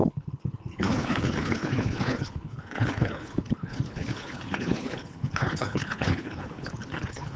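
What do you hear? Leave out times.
Wind rushing over an action camera's microphone on a downhill mountain bike riding fast down a dirt trail, mixed with the tyres rolling over dirt and gravel and the rattle of the bike. The rush surges and drops away briefly several times as the speed changes.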